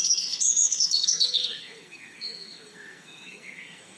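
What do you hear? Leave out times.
Birds chirping and calling.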